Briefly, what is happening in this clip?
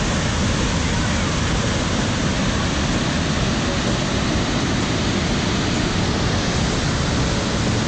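Montmorency Falls rushing.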